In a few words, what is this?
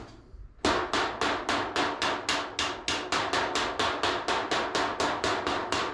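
hammer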